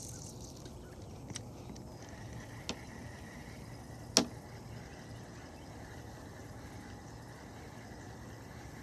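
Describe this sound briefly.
Fishing gear being handled on a kayak.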